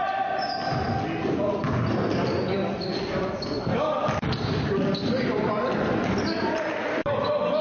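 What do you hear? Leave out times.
Basketball bouncing on a gym floor during play, with players' indistinct shouts and calls ringing through a large hall.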